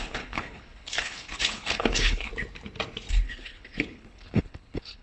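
Hands working on a motorcycle engine: scattered clicks, light knocks and scrapes of metal and plastic parts being handled, with low thuds about two and three and a half seconds in and a sharper knock about four seconds in.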